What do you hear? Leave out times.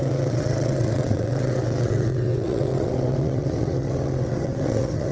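ATV engine running while riding along a dirt trail.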